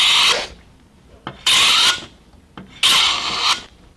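Fixed-blade scraper plane scraping across knotty hard beech in three quick strokes, each a short, hissing scrape of about half a second.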